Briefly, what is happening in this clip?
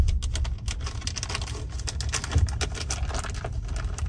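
Hands searching through small plastic dash cam mounting clips: a quick, uneven run of light clicks and rattles.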